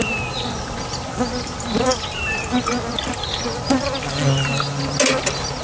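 A flying insect buzzing close by: a low steady hum that grows louder for about two seconds near the end. Small birds chirp in the background, and there is one sharp click about five seconds in.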